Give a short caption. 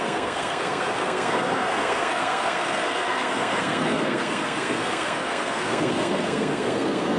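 Bombardier Dash 8-102's twin turboprop engines and propellers running loud and steady as the aircraft taxis close by.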